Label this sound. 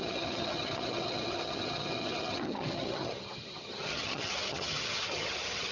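hiss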